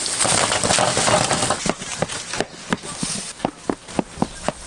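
A run of sharp knocks on a work surface, coming about three to four a second from about two seconds in, after a stretch of loose kitchen clatter: doughnut dough being cut or worked at the stall's table.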